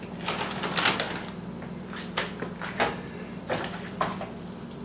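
Handfuls of Fritos corn chips being dropped into a bowl: a crisp rustle and clatter several times, about a second apart, over a steady low hum.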